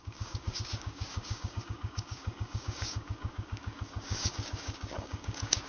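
Honda CG125 motorcycle's single-cylinder four-stroke engine running at low revs, with a steady, even beat of about seven pulses a second.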